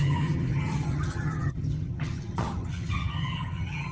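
A rooster crowing, a drawn-out call of over a second, with another call about three seconds in.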